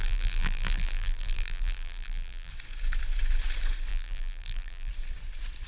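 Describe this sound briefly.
Mountain bike rolling fast down dirt singletrack: a steady low rumble of wind and vibration on the handlebar-mounted camera, tyre hiss and scattered rattles and clicks from the bike.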